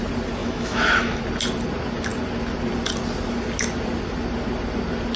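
A person chewing food, with a few sharp mouth clicks now and then, over a steady low hum.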